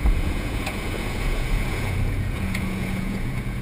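A boat's engine running with a steady low hum under wind and water noise, and one short knock near the start.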